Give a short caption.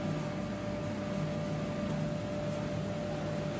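Wood block making machine running: a loud, steady mechanical drone with a constant whine.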